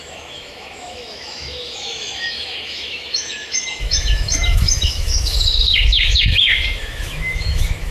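Small songbirds singing, with repeated runs of short high chirps and a fast trill near the end. About halfway in, a louder low rumbling noise starts, with a single knock a couple of seconds later, as a hand trowel digs into potting compost.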